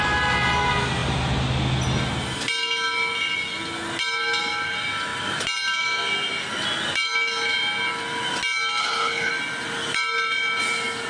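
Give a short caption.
Double-headed steam locomotives Southern Railway 630 (a 2-8-0) and 4501 (a 2-8-2) pass under power with a dense rush of exhaust and steam hiss.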